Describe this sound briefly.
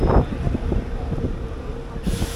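Wind buffeting an action camera's microphone over a low, uneven rumble from riding along a paved path.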